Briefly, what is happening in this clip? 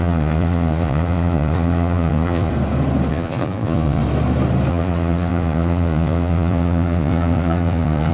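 Komatsu D85ESS crawler bulldozer's diesel engine running steadily under load as the dozer pushes boulders and mud.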